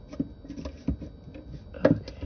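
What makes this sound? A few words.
aerator pump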